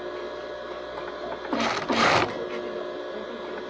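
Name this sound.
sewing machine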